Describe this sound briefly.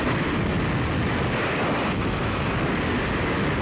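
Freefall wind rushing over a skydiver's camera microphone: a loud, steady rush of air noise.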